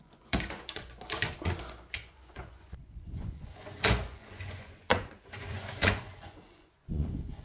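Drawer of a flat-pack washing machine pedestal being slid in and out on its roller runners, rumbling along the rails with several sharp clangs. The clanging comes from the screws holding the rails, which bang against the runner wheels.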